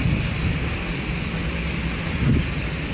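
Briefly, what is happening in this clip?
Steady rumble of a train with wind noise on the microphone, and a few brief low thumps.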